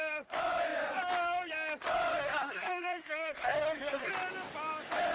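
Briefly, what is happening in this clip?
A large group of Marine recruits chanting and shouting together in a loud, unbroken military cadence, the many voices overlapping.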